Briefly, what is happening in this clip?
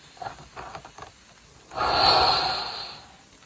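A blue party balloon being blown up by mouth.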